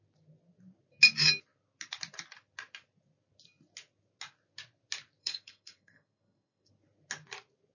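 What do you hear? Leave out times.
A spoon clinking against glass jars and small glass dishes on a metal tray while pickles are spooned out: scattered light clicks and taps.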